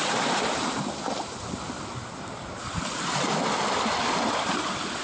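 Sea waves washing onto the shore, swelling in two surges a few seconds apart.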